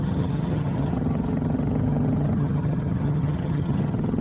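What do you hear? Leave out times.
Motorcycle engine running under way.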